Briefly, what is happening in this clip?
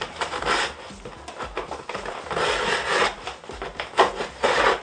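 Large cardboard box being handled and opened: several rustling, scraping swishes of the flaps against each other, with scattered small knocks.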